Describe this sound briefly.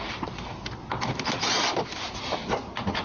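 Irregular metallic clicks and clinks of a socket wrench and small screws as the 8 mm screws holding a car's plastic under-engine splash shield are taken out, with the shield knocking and rattling.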